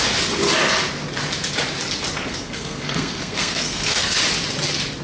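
Irregular rustling and shuffling noises from someone handling things and moving about, with no steady machine sound.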